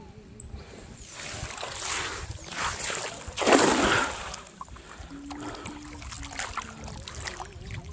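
Water splashing beside a small boat on a river: a few rushing splashes that build to one loud splash about three and a half seconds in.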